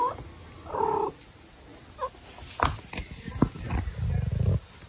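A mother cat and her four-week-old kitten: two short mews, one at the start and one about a second in, then a few light scuffling clicks as the mother grips and licks the kitten, and near the end a short spell of purring.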